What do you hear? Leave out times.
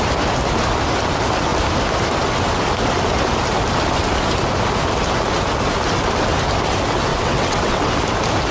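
Steady rain falling on forest leaves: an even hiss with scattered ticks of individual drops.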